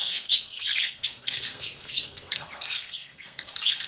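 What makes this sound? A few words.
budgerigar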